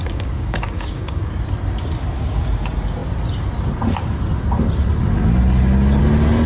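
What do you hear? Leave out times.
Small clicks and scrapes of an inflator hose's air chuck being fitted onto a car tyre's valve stem, over a low steady hum.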